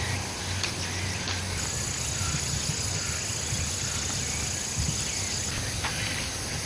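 Summer outdoor ambience with a steady high insect buzz over a low rumble, and two light clicks about a second in.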